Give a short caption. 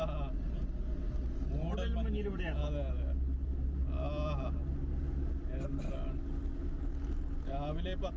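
Steady low rumble of a car driving, its engine and tyre noise heard from inside the cabin, with voices talking now and then.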